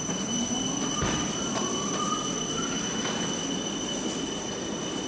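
A Siemens Combino low-floor tram pulls away on street track, its drive whine rising in pitch as it speeds up, over wheel-on-rail rumble. A sharp thump comes about a second in, and a steady high squeal runs over the top.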